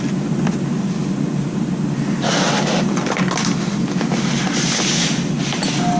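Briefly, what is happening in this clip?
Steady hum of a fume-extraction fan.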